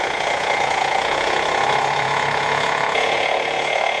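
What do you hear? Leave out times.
Cordless impact wrench running bolts on a truck's rear air suspension bracket in three long rattling runs, with short metal clanks between them.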